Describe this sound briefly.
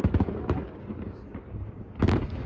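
Fireworks display.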